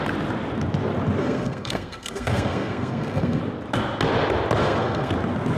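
Skateboard riding an indoor mini ramp: steady wheel rumble broken by several sharp clacks and thuds of the board, the loudest about two and a half seconds in and a cluster of them near the four-second mark.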